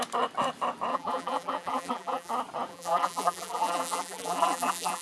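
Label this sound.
chicken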